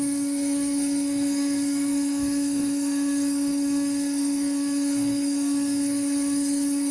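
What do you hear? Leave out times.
CNC router spindle motor spinning up.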